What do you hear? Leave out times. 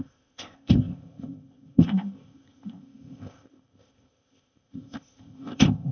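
Small hinged wooden doors of a pigeon breeding cage being opened and shut by hand, giving a series of sharp knocks and clatters.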